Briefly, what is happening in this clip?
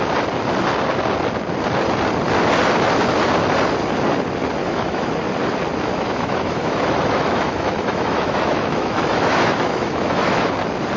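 Loud, steady rushing noise like wind buffeting a model plane's onboard microphone, with no motor tone.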